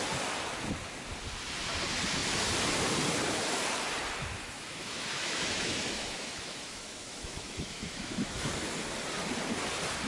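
Small sea waves breaking and washing up a pebble beach, the surf surging and ebbing about every three seconds, with wind buffeting the microphone in short low thumps, most often in the second half.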